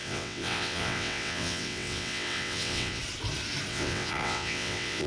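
Tap water running into a stainless steel sink while broccoli greens are rinsed and handled by hand, with a few short knocks against the sink.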